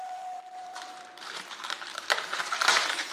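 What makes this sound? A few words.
plastic film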